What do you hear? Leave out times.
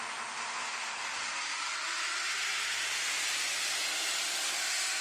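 Ford F-150 PowerBoost's 3.5-litre twin-turbo V6 running under load on a chassis dyno, its note climbing slowly, over a loud rushing noise from the spinning tyres on the rollers.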